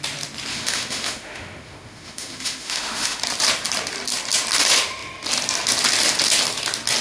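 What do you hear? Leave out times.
Packaging being handled.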